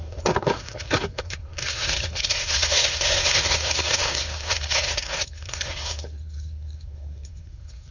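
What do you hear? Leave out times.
Paper cover of a blind-box toy package's surprise compartment being torn open by hand. A few sharp taps come first.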